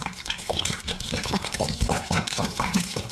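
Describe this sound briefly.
Pine disinfectant cleaner poured in a thin stream onto sponges sitting in a shallow pool of the liquid, splashing and trickling steadily.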